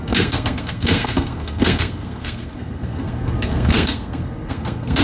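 Punch-down tool seating Cat6 wires into the rear terminals of a patch panel: about seven sharp clicks at irregular intervals.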